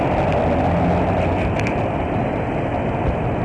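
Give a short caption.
Motorcycle engine running at low speed in slow traffic, a steady loud rumble and rushing noise heard from the seat of the motorcycle taxi, with other vehicles' engines around it.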